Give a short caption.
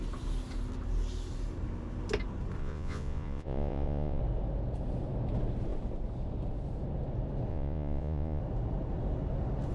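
Engine and road noise inside the cab of a moving Iveco lorry.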